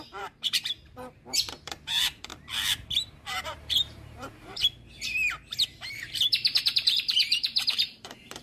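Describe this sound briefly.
Javan myna singing a long, rapid chatter of sharp clicking and whistled notes.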